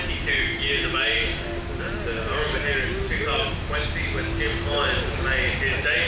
Jacksons Ln, Scarborough, UK - gold cup 2022 ... 600 practice ...
the steve henshaw gold cup 2022 ... 600 group two practice ... dpa 4060s clipped to bag to zoom h5 ...